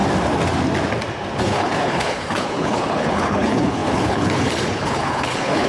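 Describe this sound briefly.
Skateboard wheels rolling around a wooden bowl in a continuous rumble, broken by sharp clacks of the board hitting the surface.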